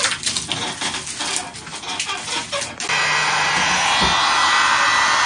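Light clicking and handling rustle. About halfway through, a handheld electric heat gun is running steadily: a constant rush of blown air over a low motor hum.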